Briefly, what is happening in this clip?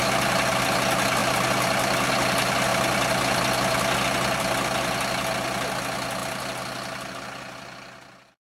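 Engine of an emergency vehicle idling, a steady hum with constant tones.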